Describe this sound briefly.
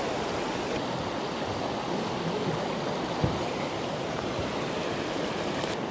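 Steady rushing noise like running water, with a few faint ticks scattered through it.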